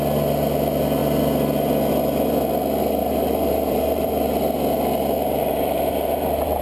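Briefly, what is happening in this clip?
Engine of a snow-plowing vehicle running steadily under load as its orange blade pushes through deep snow.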